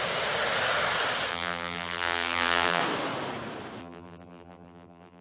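Thai bang fai saen, a large homemade black-powder rocket, lifting off and climbing away. Its loud rushing noise holds for about three seconds, then fades steadily as the rocket recedes into the sky.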